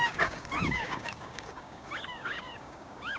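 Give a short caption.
Dog yipping in excitement.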